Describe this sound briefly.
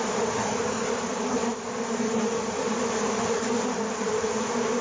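A large swarm of honeybees buzzing in one steady, unbroken hum as the bees mass over and around a wooden hive box.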